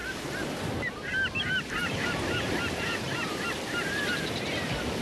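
A flock of geese honking, many short calls overlapping, over a steady rushing noise like wind or surf.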